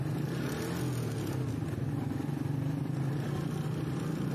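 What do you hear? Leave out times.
Old Honda motorcycle engine running steadily with a low, even note, heard close up from the bike itself.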